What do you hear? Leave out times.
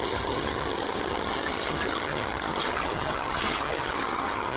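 Shallow river running over a gravel riffle, a steady rushing of water, with wind rumbling on the microphone.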